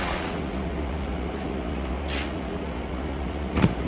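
Steady low room hum with no speech, broken near the end by one sharp knock, as of something being handled or set down on the work table.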